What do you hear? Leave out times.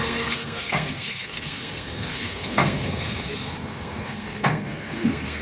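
Water jet from a hose nozzle spraying hard onto a bus's steel chassis, wheel arch and tyre: a loud, steady hiss of spray hitting metal and rubber, with a few short sharp spikes.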